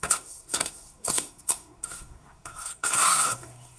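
A perforated steel skimmer stirring chickpeas through grey sand in a steel wok: short scrapes and clinks of metal on metal about twice a second, with one longer, louder gritty scrape about three seconds in.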